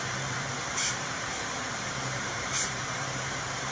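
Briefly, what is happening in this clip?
Steady hum and rush of a fan running in a small room.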